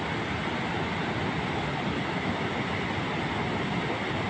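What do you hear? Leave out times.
Water pouring through the open gates of a masonry dam spillway and crashing down the stone face: a loud, steady rush.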